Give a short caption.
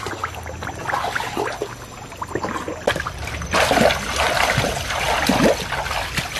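Shallow muddy water splashing and sloshing in irregular bursts as hands grope through it and legs wade in it.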